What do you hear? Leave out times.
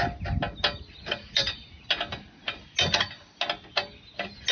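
Metal rails and brackets of an Alaskan-style chainsaw mill frame being handled and taken apart: irregular metal clinks and rattles.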